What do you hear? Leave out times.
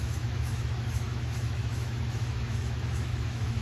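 Straight razor scraping through lathered stubble in short, faint strokes, over a steady low hum.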